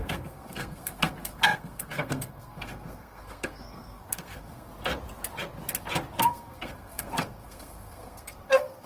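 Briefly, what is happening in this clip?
Worm-drive hose clamp on the upper radiator hose being tightened with a screwdriver: irregular metallic clicks and scrapes, with a few sharper clicks in short runs.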